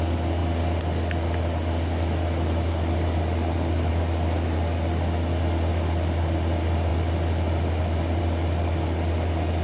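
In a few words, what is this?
machine hum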